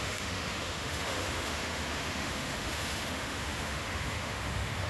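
Steady outdoor wind noise on the microphone: a fluttering low rumble under an even hiss.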